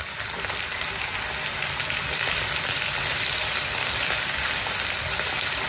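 Diced potatoes frying in a good layer of hot vegetable oil in a pan: a steady sizzle full of fine crackles.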